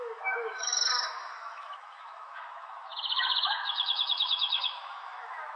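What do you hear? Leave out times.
Park ambience: songbirds chirping and singing in short phrases and trills throughout, over a steady background hiss.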